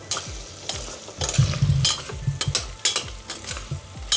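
Goat trotters frying and sizzling in masala in a steel pressure cooker, stirred with a steel ladle that scrapes and clinks against the pot again and again.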